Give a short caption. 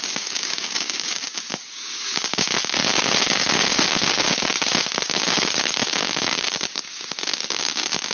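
Ground fountain fireworks spraying sparks with a dense, loud crackling hiss.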